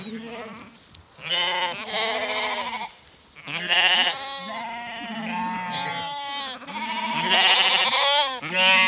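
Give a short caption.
Zwartbles lambs bleating, many calls overlapping one after another, some long with a wavering pitch.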